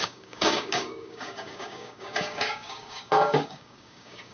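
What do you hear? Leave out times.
Metal loaf pans and a wire cooling rack knocking and clinking against the countertop as baked loaves are turned out of the pans. The sound is scattered light knocks and scrapes.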